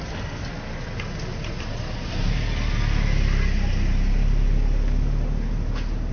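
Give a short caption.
A motor vehicle passing close by.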